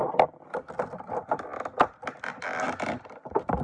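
Plastic toy packaging and minifigures being handled close to the microphone: an irregular run of sharp clicks, knocks and crinkling that starts just after the beginning.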